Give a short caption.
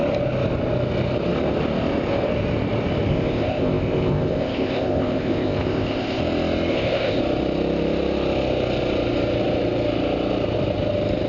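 Honda XR400's single-cylinder four-stroke dirt-bike engine running under throttle, its note stepping up and down several times with throttle and gear changes.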